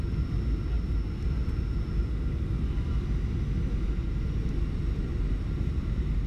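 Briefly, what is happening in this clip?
Cabin noise of a Boeing 737-800 on final approach, heard from a window seat beside the wing: its CFM56 jet engines and the airflow make a steady, deep rush that does not change.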